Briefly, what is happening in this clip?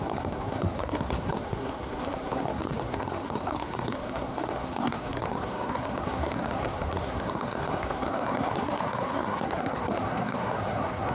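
Steady rain with many sharp raindrop ticks close to the microphone.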